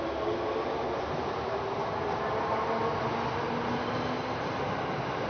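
Train running on rails: a steady rumble with faint hums that slide slowly in pitch.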